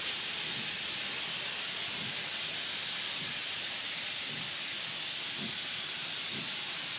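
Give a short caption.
Steam locomotive letting off a loud, steady hiss of steam.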